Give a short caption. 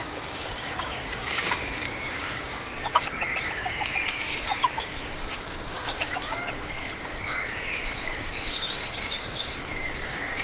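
Open-field countryside ambience: insects chirring in a steady, rapid high pulse, with birds calling now and then.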